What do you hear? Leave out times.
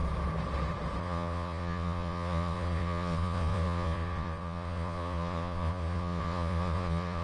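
Gotway MSP electric unicycle ridden at speed: a steady high whine over a fluctuating low rumble, unbroken throughout.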